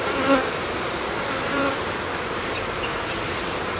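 Honey bee colony humming steadily over the open frames, with single bees buzzing close past twice, about half a second and just under two seconds in. It is the calm hum of a queenless colony that has just been given a frame of eggs to raise a new queen from.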